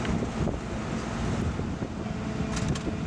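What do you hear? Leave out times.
Engine of a parked armoured military truck idling steadily, with a few sharp clicks and knocks over it.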